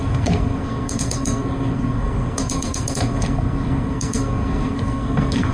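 Computer keyboard keystrokes: two quick runs of clicks, about half a second in and near the middle, with a few single clicks between them. A faint steady hum sits underneath.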